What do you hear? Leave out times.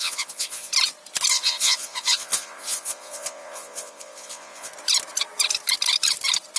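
Irregular metallic clicks and clinks of hex-head bolts being fitted and tightened by hand under a steel bandsaw table.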